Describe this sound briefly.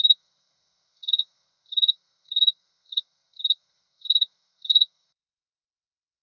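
Field cricket chirping.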